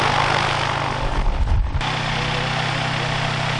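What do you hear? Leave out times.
A converted two-cylinder Polaris ATV engine drives a gyroplane's propeller, running steadily as the gyroplane taxis on grass, and grows a little louder as it passes.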